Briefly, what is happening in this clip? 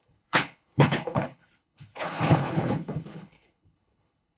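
Handling noises on the work table.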